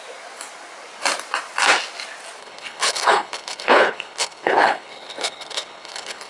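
Kitchen knife cutting an onion on a plastic cutting board: about six slow, uneven knocks and scrapes of the blade through the onion onto the board, the loudest about two seconds in.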